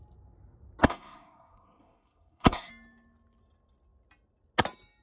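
Three semi-automatic pistol shots, roughly one to two seconds apart, each followed by a brief metallic ring: the clang of a bullet striking a steel target plate.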